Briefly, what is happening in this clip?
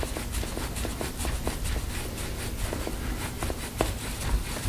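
Deep-tissue massage on a patient's back: skin rubbing under working hands, with many faint irregular clicks and ticks over a low rumble.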